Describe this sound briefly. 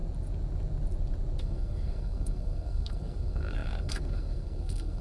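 Steady low rumble inside a car cabin, with a few light clicks and taps of a plastic fork against the cake container as a piece is picked up and eaten.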